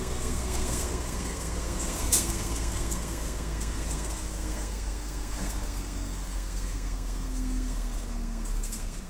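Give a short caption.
Diesel engine of a Dennis Dart SLF single-deck bus idling steadily.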